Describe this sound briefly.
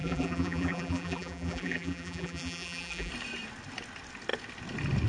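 Scuba diver breathing through a regulator underwater: a short hiss on each inhale.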